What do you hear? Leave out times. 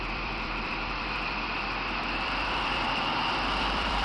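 Diesel engine of a Class 43 HST power car pulling away from a platform, a steady engine note with a high whine that grows louder as the power car draws near.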